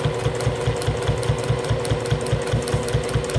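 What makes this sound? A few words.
sewing machine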